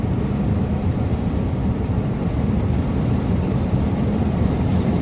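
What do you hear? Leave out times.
Diesel locomotive engine working hard under load, a steady low rumble that grows slightly louder.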